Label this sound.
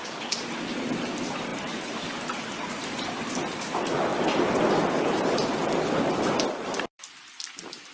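rain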